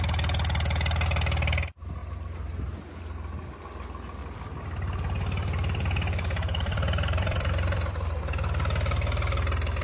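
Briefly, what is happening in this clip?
Swaraj 735 FE tractor's three-cylinder diesel engine running steadily as it hauls a trolley loaded with soil, growing louder as it draws near.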